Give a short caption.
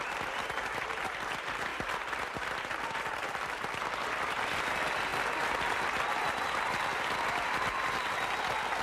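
A theatre audience applauding a live stage performance at its curtain call.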